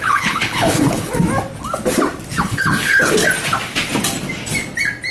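Keeshond puppies whimpering and yipping in short high-pitched cries, coming more often in the second half, with light clicks and scuffles of play.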